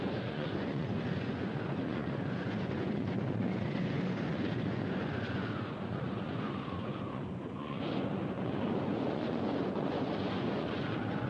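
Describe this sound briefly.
Loud, steady rushing wind of a tornado, a dense wall of noise.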